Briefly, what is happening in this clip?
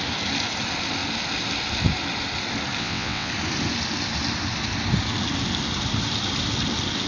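Heavy storm rain pouring onto a street and rooftops, a steady hiss, with a couple of brief knocks.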